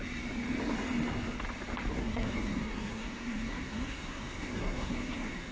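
Mountain bike rolling fast along a dirt singletrack: tyre noise and wind on the microphone, with a steady buzz from the Industry Nine rear hub's freehub as the bike coasts. A sharp knock sounds about one and a half seconds in.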